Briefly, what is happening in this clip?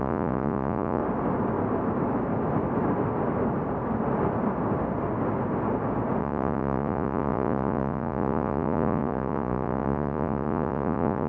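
Volvo S40's in-cabin road and engine noise while cruising steadily through a road tunnel: an even, muffled rumble with no sharp sounds.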